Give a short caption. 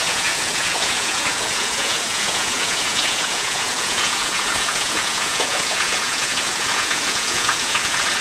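Water pouring steadily from a rooftop pipe outlet and splashing down a brick wall, an even rain-like spatter with a few small drips ticking through it.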